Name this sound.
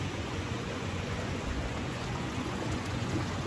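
flowing water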